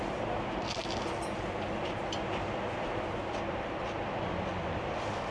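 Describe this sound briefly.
Steady cabin noise of a Boeing 747-8 in cruise flight, an even low rush of engines and airflow, with a few light clicks of tableware as caviar is served.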